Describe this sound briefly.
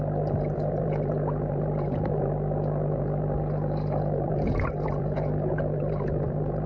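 Muffled underwater noise in a goldfish tub: a steady low hum and the bubbling of an aerator's air stream.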